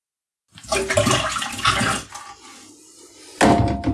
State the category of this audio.
Sound effects > Human sounds and actions